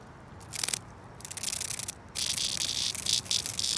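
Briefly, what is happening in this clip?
A cicada's distress buzz as it is gripped by an attacking wasp: harsh, high-pitched bursts that come and go irregularly.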